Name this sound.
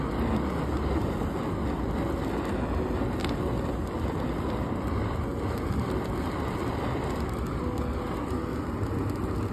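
blowtorch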